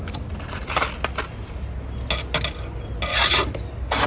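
A small metal eye hook being screwed into a wooden fence board, turned by a screwdriver shaft passed through its eye: a few short scrapes and clicks, then a longer scrape near the end.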